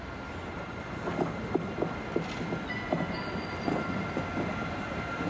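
Siemens Vectron electric locomotive passing close by, running light, with its wheels clicking and knocking over the rail joints and a steady high whine, joined by a second higher tone about halfway through.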